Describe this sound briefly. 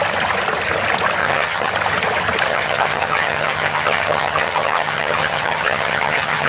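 Steady babbling of a stream, running water trickling with small irregular splashes throughout.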